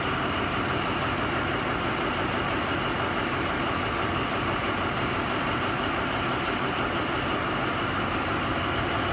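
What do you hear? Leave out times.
Steady drone of diesel machinery running in a tractor tugboat's engine room.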